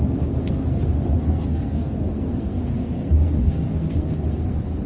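Steady low rumble of a car on the move, heard from inside the cabin, with a few faint light clicks.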